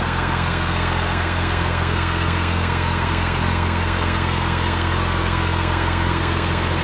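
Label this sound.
tractor engine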